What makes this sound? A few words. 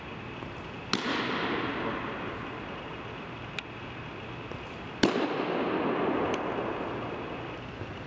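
catcher's mitt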